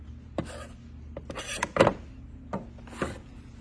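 Rotary cutter slicing through quilt fabric along an acrylic ruler on a cutting mat, then the ruler and cutter being handled and set down: a few short rasping strokes and knocks, the loudest a sharp clack about two seconds in.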